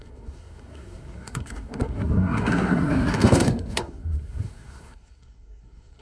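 A van's sliding side door being worked as someone gets in: latch clicks, the door rolling along its track, and a loud shut a little under three and a half seconds in, followed by a few small clicks and knocks.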